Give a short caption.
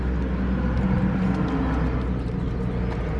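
San'in Shiba dog licking and chewing chunks of raw venison in a stainless-steel bowl: wet mouth sounds and small clicks, over a steady low hum.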